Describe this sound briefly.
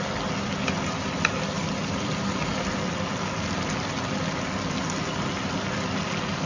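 Squid, prawns and vegetables cooking in sambal sauce in a frying pan, a steady sizzling and bubbling hiss.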